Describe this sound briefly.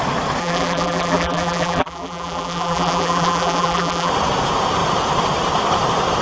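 Small waterfall and stream rushing over rocks.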